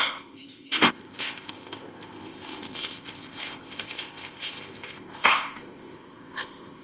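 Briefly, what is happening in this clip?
Kitchen prep sounds: a kitchen knife chopping a cucumber on a bamboo cutting board in a run of sharp knocks, with plates and utensils clinking on the counter.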